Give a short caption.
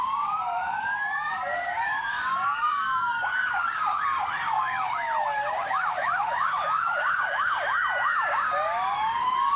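Sirens of a passing convoy of police cars and fire engines, several wailing at once and overlapping, each wail climbing quickly and sliding slowly back down.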